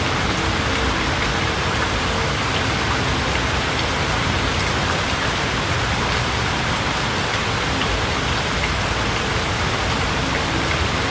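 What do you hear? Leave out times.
Steady rain falling, an even patter with no breaks.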